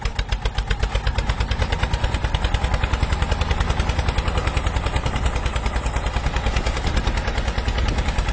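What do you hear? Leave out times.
Engine running with a steady, rapid chug.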